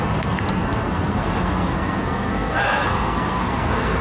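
Steady wind rush on the camera microphone with tyre and road noise from a road bike being ridden, with a few faint clicks about half a second in.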